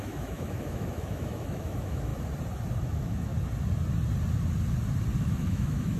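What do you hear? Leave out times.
Heavy post-typhoon surf breaking and washing up a stony beach, with strong wind buffeting the microphone into a deep rumble.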